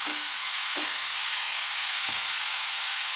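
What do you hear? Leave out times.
Sliced onions sizzling steadily in hot coconut oil in a frying pan, with a wooden spatula stirring through them in several short strokes.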